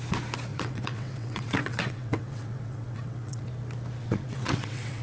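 Cardboard camera box handled and turned over in the hands: light, sharp taps and rubs, bunched in the first two and a half seconds with a few more near the end, over a steady low hum.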